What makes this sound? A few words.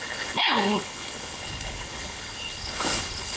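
dog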